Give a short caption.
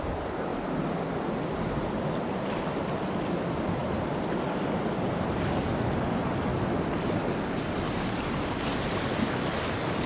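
Whitewater rapids rushing steadily around a kayak, mixed with wind on the microphone.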